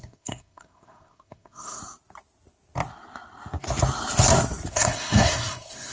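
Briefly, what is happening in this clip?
Intermittent rustling handling noise in short bursts with gaps between, broken by a few sharp clicks.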